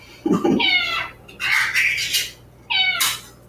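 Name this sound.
cat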